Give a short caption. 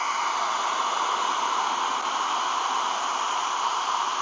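Hot-air blower running steadily with an even rushing hiss, heating optical clear vinyl so it softens and stretches over a curved goggle lens.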